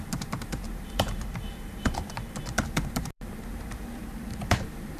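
Typing on a computer keyboard: quick, uneven keystrokes, most rapid in the first couple of seconds and sparser after, with a split-second dropout in the sound a little past the middle.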